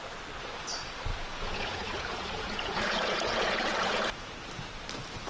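Small woodland stream trickling over rocks, louder for about a second and a half midway, then cut off suddenly, over a quiet outdoor background with one short bird chirp about half a second in.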